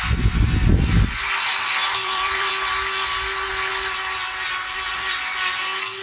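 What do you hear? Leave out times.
High-speed hand-held rotary tool with a small bit scrubbing rust off the metal loop lever of a Martini-Henry rifle held in a vise.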